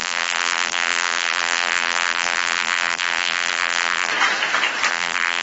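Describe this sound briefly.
Ice-rink audience applauding: many hands clapping in a dense, even spatter.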